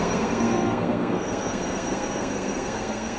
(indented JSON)
{
  "title": "Am Hauptbahnhof Ebene A // gegenüber Gleis, Frankfurt am Main, Deutschland - S-Bahn in Corona Times",
  "date": "2020-04-15 15:10:00",
  "description": "While a week ago there were constant anouncements (that I did not record unfortunately) to keep the distance because of the corona virus, at this wednesday this was totally absent. Recorded with Tascam DR-44-WL.",
  "latitude": "50.11",
  "longitude": "8.66",
  "altitude": "112",
  "timezone": "Europe/Berlin"
}